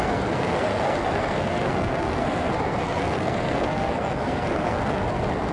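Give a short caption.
Suzuki GT550J motorcycle under way at road speed. Its air-cooled two-stroke three-cylinder engine is largely buried in a loud, steady rush of wind on the microphone.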